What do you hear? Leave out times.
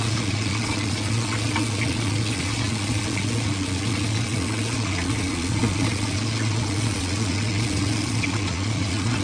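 Small spice-coated fish shallow-frying in a pan of bubbling oil.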